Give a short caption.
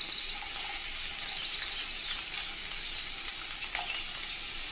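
Food frying in a hot pan with a steady sizzle, with birds chirping now and then in the background.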